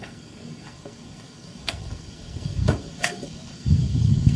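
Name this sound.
rifle action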